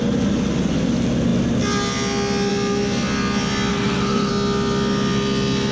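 Woodmaster 725 planer with a helical cutterhead running with a steady motor hum; about one and a half seconds in, a black cherry slab reaches the cutterhead and the cut adds a steady higher-pitched whine.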